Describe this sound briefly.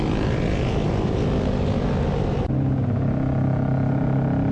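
Motorcycle engines running at highway speed with heavy wind rush on a helmet-mounted microphone.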